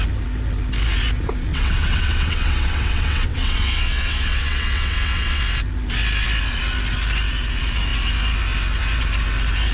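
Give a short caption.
Sealey bench grinder running steadily with a low motor hum. A metal stove part is pressed against its spinning wheel to strip the paint, making a hissing scrape that breaks off briefly several times as the part is lifted away.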